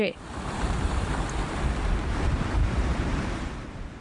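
Steady rushing outdoor wind, with a deep rumble of wind buffeting the microphone, fading near the end.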